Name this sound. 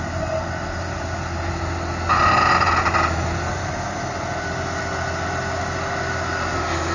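tractor engine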